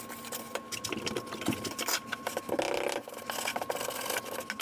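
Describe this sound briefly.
Wooden hand float, and at times a steel trowel, rubbing and scraping over the damp sand-and-cement mortar of a shower preslope in quick, repeated gritty strokes while the surface is smoothed, with a few louder knocks now and then.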